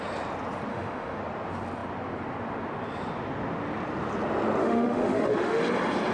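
Cars driving past on a road, among them an all-electric Porsche Taycan: mostly tyre noise on the asphalt, swelling as they approach and loudest about four and a half seconds in.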